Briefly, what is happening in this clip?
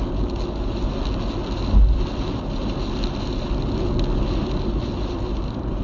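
Car driving through typhoon winds and rain: a steady, heavy road rumble mixed with wind noise.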